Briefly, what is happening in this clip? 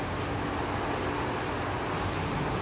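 Heavy diesel railway machinery running steadily: a loud, even engine rumble with a steady low hum.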